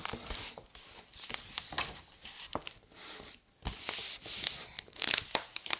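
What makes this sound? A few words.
book pages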